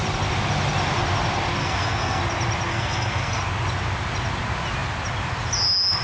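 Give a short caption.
Small birds chirping and calling.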